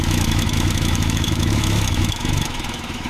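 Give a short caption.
The four-cylinder engine of a 1991 Fiat Panda 4x4, flooded with petrol, turning over on the starter but not starting cleanly.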